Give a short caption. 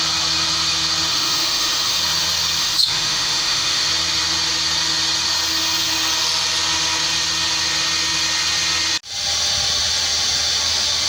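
CNC milling machine's 10 mm three-flute carbide end mill cutting 2017 aluminium: a steady spindle and cutting whine over the hiss of an air blast clearing chips.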